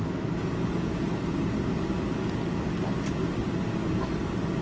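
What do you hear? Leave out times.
Steady low rumble of background room noise, even throughout, with no distinct events.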